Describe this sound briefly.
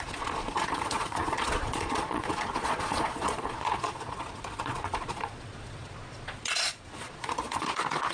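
Water poured from a metal cup into a foil ration pouch of freeze-dried curry rice, the pouch crinkling and rustling as it is held and handled, with scattered small clicks.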